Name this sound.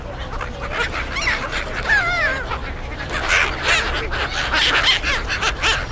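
gulls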